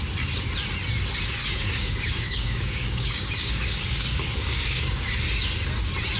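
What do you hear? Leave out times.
Birds chirping outdoors.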